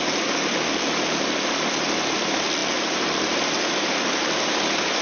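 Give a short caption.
Avro Lancaster's Merlin V12 piston engines running on the ground, a loud steady drone of engines and spinning propellers.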